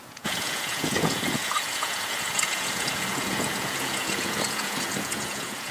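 Steady running and trickling water in a hot-spring basin, starting suddenly about half a second in after a faint, quieter stretch.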